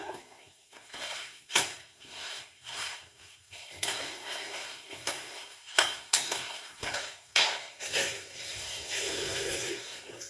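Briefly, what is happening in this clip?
A steel spoon stirring and scraping dried red chillies, coriander seeds and fenugreek as they roast in a nonstick frying pan: repeated scrapes and clinks of metal on the pan over a light sizzle.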